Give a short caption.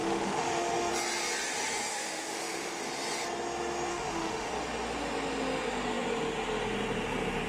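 DeWalt tile saw running with a steady motor whine.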